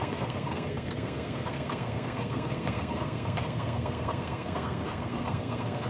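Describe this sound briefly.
Hand-cranked height-adjustment jack of a Dominator basketball hoop being wound up to raise the backboard: faint, irregular light ticks over a steady quiet hiss.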